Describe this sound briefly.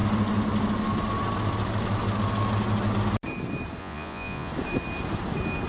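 A coach's diesel engine running with a steady low drone.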